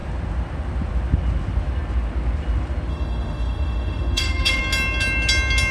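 Low steady rumble, then a railroad grade-crossing warning bell starts ringing about four seconds in, with rapid repeated strikes, as the crossing activates for an approaching freight train.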